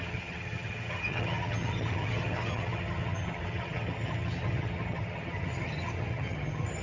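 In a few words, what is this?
bulldozer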